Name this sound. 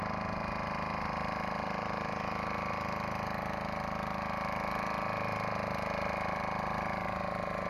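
outboard motor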